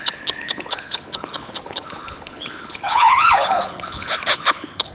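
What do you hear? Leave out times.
Black Shiba Inu puppy whining: a series of faint, high calls, each sliding down in pitch, with rapid faint ticking between them.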